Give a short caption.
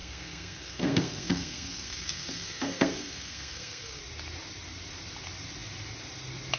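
Adobo-marinated pork chops sizzling on a hot grill grate.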